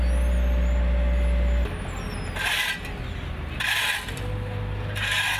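Asphalt paver's diesel engine running steadily at a constant pitch. About one and a half seconds in, the sound cuts to a quieter engine drone with three short hissing noises about a second and a half apart.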